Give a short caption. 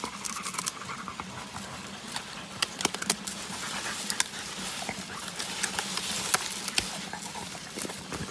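A dog biting and gnawing on sugarcane stalks: irregular crunching and cracking of the cane, with rustling of dry leaves.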